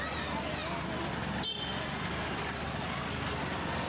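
Busy street noise: a motorcycle engine running past amid steady traffic, with people's voices in the background.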